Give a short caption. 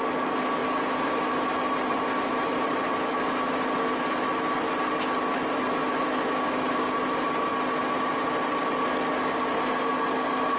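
Lucas 42B-120 horizontal boring mill running, its 4-inch spindle turning.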